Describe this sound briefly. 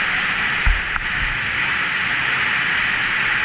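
Steady rush of a waterfall pouring into a pool in a narrow rock canyon.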